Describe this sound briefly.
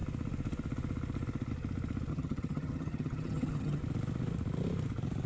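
Dirt bike engine running steadily as the bike is ridden along a rocky forest trail, heard close up from a camera on the rider's own bike.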